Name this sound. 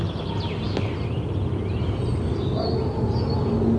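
birds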